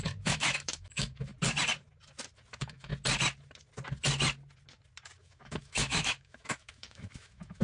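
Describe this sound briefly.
Irregular clinks, taps and scrapes of hand tools and metal strut parts being handled.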